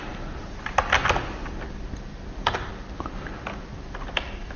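Computer keyboard keystrokes, faint and unhurried: about seven separate key clicks spaced unevenly over several seconds, as code is typed one letter at a time.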